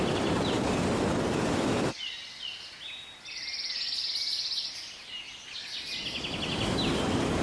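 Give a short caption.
Many birds chirping and singing together in a dense chorus of short calls.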